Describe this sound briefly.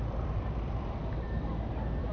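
Busy city street ambience: overlapping chatter of passers-by in a dense crowd over a steady low rumble of traffic.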